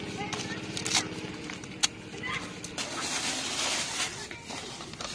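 Fresh lemon leaves rustling and crackling as they are torn and crushed by hand into a plastic bucket. A sharp click comes just after the start, with fainter ticks about one and two seconds in.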